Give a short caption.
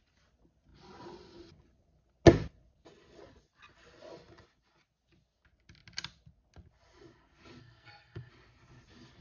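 Hands unboxing toys: scattered sharp clicks and taps of plastic and packaging.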